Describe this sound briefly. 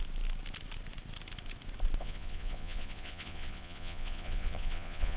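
Mountain bike riding fast down a dirt singletrack: tyres on dirt and the bike rattling make a constant crackle of small clicks.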